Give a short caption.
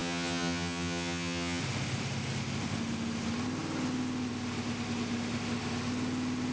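1964 Mercury Comet's 289 cubic-inch V8, fuelled by a Holley EFI throttle body, running on a chassis dyno. It revs up briefly early on, holds steady.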